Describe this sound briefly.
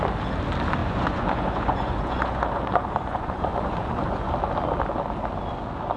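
A vehicle driving on a gravel road.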